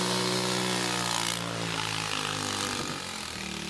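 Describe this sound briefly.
Quad bike (ATV) engine running and revving, its pitch rising and falling several times as the throttle opens and closes.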